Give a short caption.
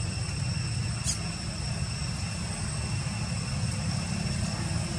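Outdoor ambience.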